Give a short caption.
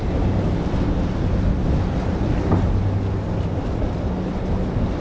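Wind buffeting the microphone with the rolling noise of a bicycle riding along.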